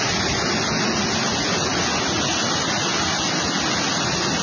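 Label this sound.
rainstorm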